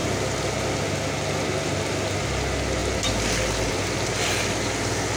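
Onion and ginger-garlic-chilli paste sizzling steadily with sliced onions in hot mustard oil in a kadai as the masala is fried down (kosha), with a couple of sharp clicks of the metal spatula against the pan.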